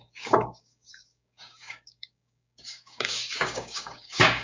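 Paper sheets rustling and being shuffled on a desk as one coloring page is put down and the next taken up, in a run of irregular strokes starting about three seconds in; a short soft rustle comes about half a second in.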